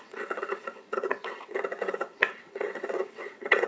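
Large tailor's scissors cutting through cotton fabric, a run of short crunching snips with sharper clicks of the blades closing.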